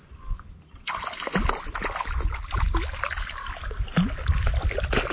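Hooked rainbow trout splashing and thrashing in shallow water at the bank as it is landed with a net, starting about half a second in and going on in quick, uneven splashes.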